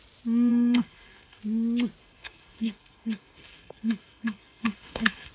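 Kissing between a person and a hyacinth macaw: sharp lip-smacking clicks with low hooting hums. There are two held hums of about half a second each, then a run of short ones roughly every half second.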